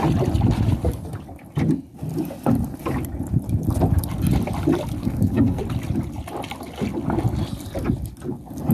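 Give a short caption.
Water slapping against the hull of a small drifting boat, with wind buffeting the microphone in an uneven low rumble and a few light knocks.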